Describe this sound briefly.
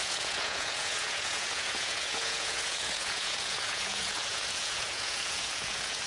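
Diced parboiled potatoes sizzling in olive oil on a hot steel fire-bowl griddle over a wood fire.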